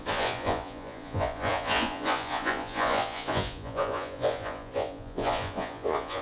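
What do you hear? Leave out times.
Sealed trading-card boxes and their wrapped packs being opened and handled by hand: plastic wrap crinkling and cardboard rustling in many short, irregular crackles and taps.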